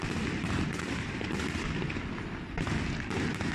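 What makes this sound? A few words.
fireworks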